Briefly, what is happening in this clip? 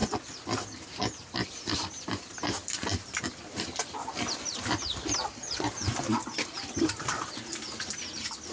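Domestic pig grunting in short grunts in quick succession while its belly is scratched.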